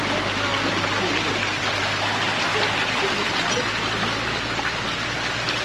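Water gushing steadily from pipe spouts and splashing into a stone pool, an even rushing sound. A faint low hum runs underneath.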